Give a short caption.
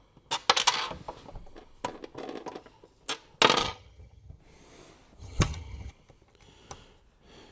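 Wing screws being taken out of the metal floor of a boat console's day box: scattered clicks, clinks and knocks of the screws against the metal.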